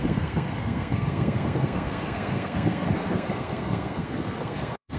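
Steady low rumble of street background noise, with a brief drop-out about five seconds in.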